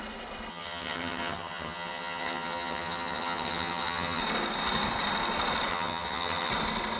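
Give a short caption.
Ellsworth bowl gouge making a bevel-rubbing cut on a bowl spinning on a wood lathe: a steady hiss of wood shavings peeling off the spinning blank.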